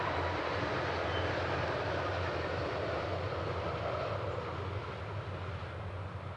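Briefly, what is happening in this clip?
A passenger train passing at speed.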